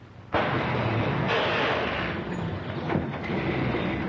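Old truck's engine running loudly as the truck drives up close. The sound comes in suddenly about half a second in and holds steady after that.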